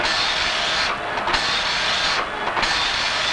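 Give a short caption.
Computer printer printing onto fanfold paper.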